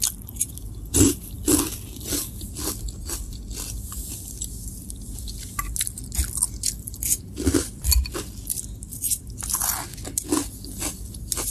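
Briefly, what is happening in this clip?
Mouth sounds of eating: chewing a mouthful of spaghetti carbonara.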